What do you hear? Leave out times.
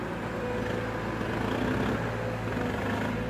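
Diesel engines of a mini excavator and a Cat wheeled excavator running as they dig, the engine note shifting up and down with the hydraulic load.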